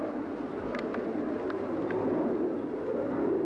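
A bombing aircraft passing over, heard as a steady, wavering engine drone on a field cassette recording. A few short faint clicks or chirps occur in the first half.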